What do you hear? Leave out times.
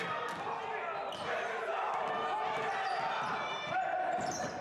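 A basketball dribbled on a hardwood gym floor during live play, under the shouting voices of players and spectators, with the echo of a large gym.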